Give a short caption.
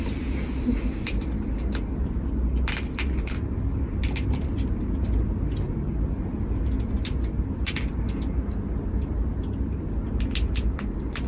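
Red squirrel gnawing scales off a pine cone and chewing: scattered sharp, crisp clicks and cracks at irregular intervals, over a steady low hum.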